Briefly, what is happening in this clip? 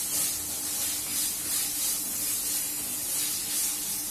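Small boneless chicken pieces sizzling in oil in a non-stick kadai on a gas flame while being stirred with a spatula, a steady hiss as the chicken's water cooks off.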